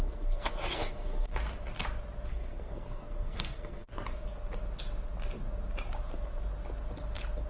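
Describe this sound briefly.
Close-miked eating sounds: many short wet mouth clicks while eating soft matcha mousse cake from a metal spoon, over a faint steady hum.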